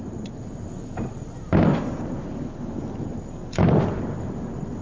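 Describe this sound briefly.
Aerial firework shells bursting with deep booms.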